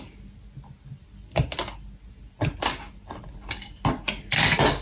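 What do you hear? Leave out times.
Utility knife cutting a notch out of 300-ohm ladder line on a wooden chopping board.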